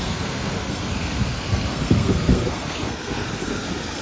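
Surf breaking on a sandy beach, with wind buffeting the microphone in a low rumble that gusts louder a little past halfway.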